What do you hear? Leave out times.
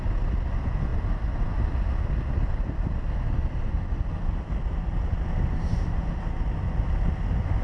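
Motorcycle engine and exhaust running at a steady, held throttle while riding, mixed with wind rushing over the microphone. An even exhaust note like this is the sign of smooth throttle control.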